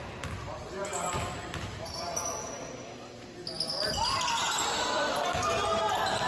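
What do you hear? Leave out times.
A basketball bouncing on a hardwood gym floor during play, with players and spectators calling out.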